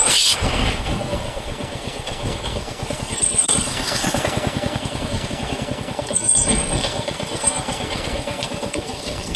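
Royal Enfield Bullet 350 single-cylinder engine running at low revs with a quick, even beat as the motorcycle rolls slowly to a stop and idles, heard from the rider's seat.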